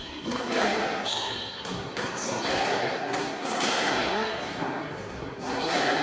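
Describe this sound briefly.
Court shoes squeaking and scuffing on a wooden squash court floor, with several short squeaks and a few sharp knocks in a reverberant court.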